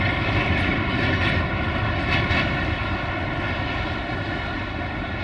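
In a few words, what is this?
freight train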